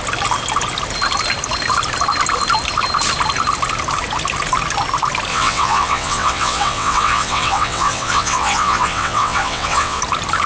Lone Wolf Trail Spring, Ballwin, Missouri, USA - Lone Wolf Hill
Recording of a spring emptying into a pool at the base of steep hill along Lone Wolf Trail in Castlewood State Park. A deer higher up the hill can be heard stomping its scent into the ground.